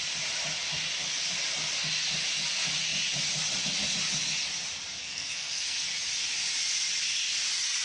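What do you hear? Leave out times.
German class 52 steam locomotive 52 4867 hissing loudly as steam blows from its open cylinder drain cocks while it moves past.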